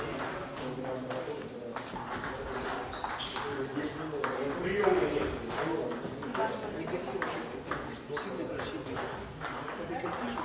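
Table tennis balls clicking irregularly off tables and rackets, with voices talking in the background.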